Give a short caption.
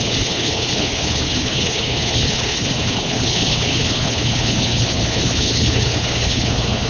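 Melt-blown nonwoven fabric production machinery and slitting-rewinding machine running continuously: a steady hiss with a low hum underneath.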